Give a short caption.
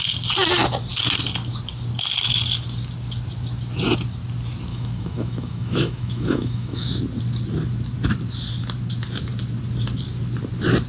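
Crickets chirring steadily in the background, broken by a few loud, sudden calls from pet birds.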